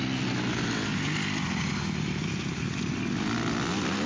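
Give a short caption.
MX2 motocross bikes' engines revving hard on a dirt track, their pitch repeatedly climbing and dropping through the gears, with several bikes overlapping.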